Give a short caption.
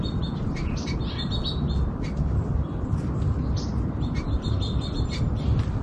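American goldfinches twittering: many short, high chirps in loose clusters, over a steady low background rumble.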